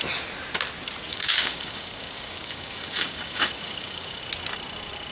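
Scattered short clicks and scrapes of hand tools and metal fittings being worked under a pickup truck during a fuel filter change, the loudest about one and a half seconds in.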